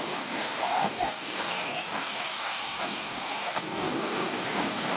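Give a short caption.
High-pressure water jet from a pressure washer hissing steadily as it rinses foam off a car's body panels and blasts the wet ground, the sound shifting slightly as the spray is swept around.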